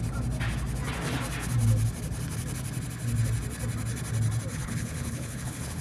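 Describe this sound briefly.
Colored pencil scratching faintly on paper in rapid back-and-forth shading strokes.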